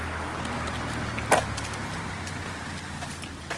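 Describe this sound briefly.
City street ambience: a steady low hum of motor traffic.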